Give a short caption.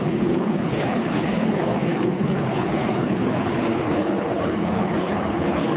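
An aircraft's engine running steadily as it flies overhead.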